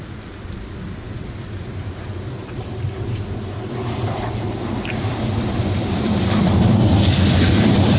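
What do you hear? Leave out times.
London Overground Class 378 electric train passing close by on the third-rail DC line.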